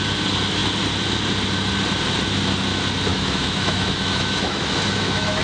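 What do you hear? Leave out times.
Hydraulic excavator's diesel engine running steadily under load during demolition work, with a steady high whine held over the engine drone.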